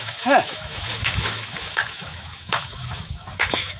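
A short rising-and-falling voice sound about half a second in, then a series of sharp dry crunches about every three-quarters of a second: footsteps on dry grass and dead plantain leaves.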